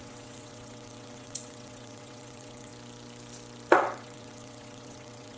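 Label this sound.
hum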